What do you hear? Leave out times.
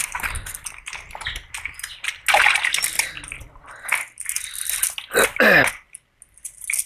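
Close, crinkly rustling and crunching of a nylon cast net's mesh being handled as fish are picked out of it, in irregular bursts with small clicks.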